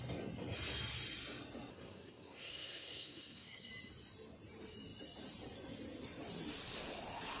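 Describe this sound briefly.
Double-stack intermodal freight train rolling past: steady rumble and clatter of wheels on rail.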